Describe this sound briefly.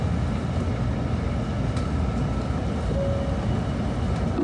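Steady low rumble of a train running, heard from inside a passenger carriage, with a couple of sharp clicks.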